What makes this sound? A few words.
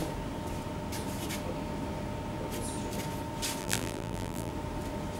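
handling noise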